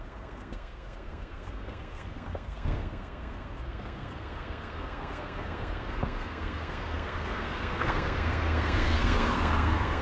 Ascolto il tuo cuore, città, I listen to your heart, city. - “Outdoor market on Saturday in the square at the time of covid19”: Soundwalk
“Outdoor market on Saturday in the square at the time of covid19”: Soundwalk
Chapter CXLIII of Ascolto il tuo cuore, città. I listen to your heart, city.
Saturday, November21th 2020. Walking in the outdoor market at Piazza Madama Cristina, district of San Salvario, two weeks of new restrictive disposition due to the epidemic of COVID19.
Start at 3:12 p.m., end at h. 3:42 p.m. duration of recording 30:19”
The entire path is associated with a synchronized GPS track recorded in the (kml, gpx, kmz) files downloadable here: